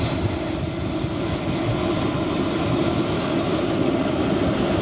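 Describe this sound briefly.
Twin model gas turbines of a large RC English Electric Lightning running on the ground, a steady jet rush with a high turbine whine that climbs slowly in pitch as the engines spool up after starting.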